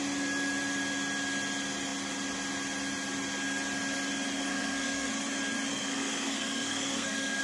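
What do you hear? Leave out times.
Homemade central vacuum's two three-stage vacuum-motor turbines, connected in series, running with a steady whine over rushing air.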